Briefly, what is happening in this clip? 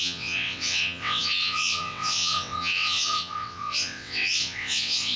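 A flock of caged lovebirds giving shrill, rapid chirps and squawks, overlapping almost without pause.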